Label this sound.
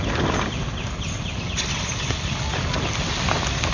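frying oil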